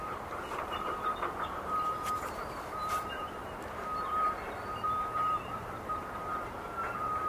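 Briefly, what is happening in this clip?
Birds calling outdoors.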